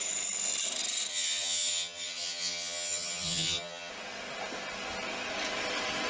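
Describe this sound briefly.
A wood lathe spins a green oak blank while a hand-held gouge cuts it, making a continuous scraping, hissing sound of shavings over the steady hum of the lathe motor.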